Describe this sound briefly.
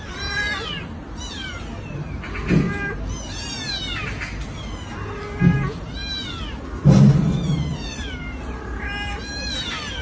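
Kittens mewing over and over in short, high-pitched calls.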